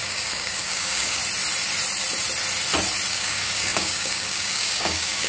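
Chopped onion, tomato, sweet corn and green capsicum sizzling steadily in oil in a non-stick frying pan. From about two and a half seconds in come a few soft scrapes of a wooden spatula stirring the vegetables.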